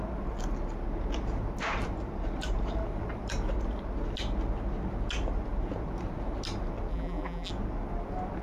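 Close-miked mouth sounds of a person eating rice by hand: wet chewing and lip-smacking, with short crisp clicks about once a second.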